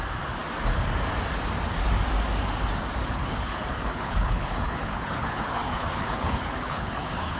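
Steady drone of road traffic crossing the concrete road bridge overhead, with wind buffeting the microphone in uneven low rumbles.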